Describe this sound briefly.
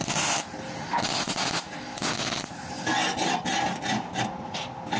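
MIG welder tack-welding small steel parts.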